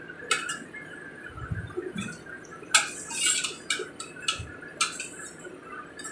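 Metal slotted spoon clinking and scraping against a small metal saucepan as boiled pork bones are stirred and scooped: irregular clanks, a few sharper than the rest.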